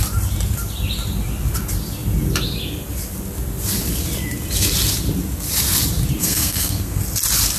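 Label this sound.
footsteps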